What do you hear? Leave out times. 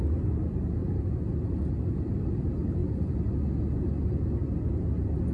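Jet airliner's engines and rushing air heard inside the cabin during the takeoff climb: a steady, loud low rumble.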